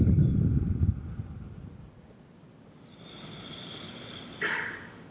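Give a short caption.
Slow, deep breathing blown onto the microphone.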